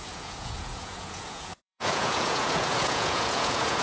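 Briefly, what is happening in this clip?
Heavy rain falling steadily, with floodwater washing over a street edge.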